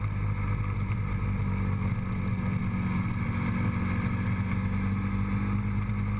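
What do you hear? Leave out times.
Road vehicle's engine droning steadily under way, with a strong low hum whose pitch drops and rises again a few times as the engine speed changes.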